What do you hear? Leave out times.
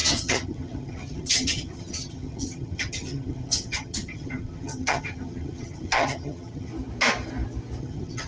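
Electric clothes dryer running: a steady low hum from the motor and turning drum.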